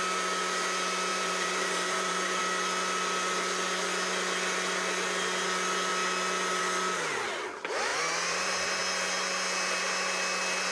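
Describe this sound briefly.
Stihl chainsaw held at full speed, cutting into the wood of a carved bear's face with a steady high whine.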